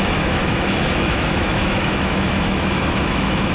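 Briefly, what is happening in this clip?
Steady road and engine noise of a vehicle driving through city traffic, with a low steady drone underneath.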